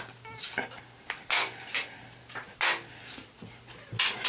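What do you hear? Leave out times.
Playing cards being flicked and thrown: a string of sharp, short snaps and slaps at uneven intervals.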